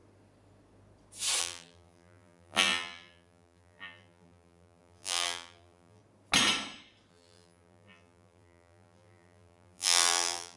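Hard breathing through a set of trap-bar deadlift reps: three pairs of loud breaths, each a drawn breath followed about a second later by a sharper, sudden one that trails off, with faint short clinks between.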